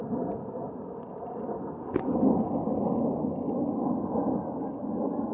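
Steady rumble of a pair of aircraft flying high overhead, with a single sharp click about two seconds in, after which the rumble is a little louder.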